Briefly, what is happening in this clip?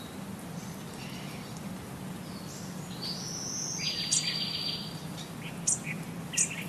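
Small birds chirping.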